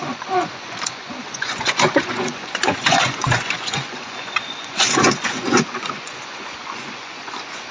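A mahseer caught in a gill net thrashing as it is hauled into a boat: irregular knocks and splashes against the hull and floorboards, with the wet net rustling. The loudest knocks come about three and five and a half seconds in, and it grows quieter after that.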